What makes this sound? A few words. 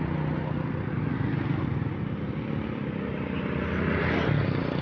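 engine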